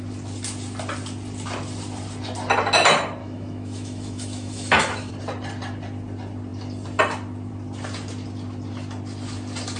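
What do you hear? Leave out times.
Dishes and cutlery clinking and knocking now and then, with a few louder clatters, over a steady low hum.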